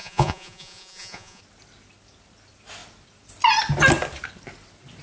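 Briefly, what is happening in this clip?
Border collie and cat play-fighting.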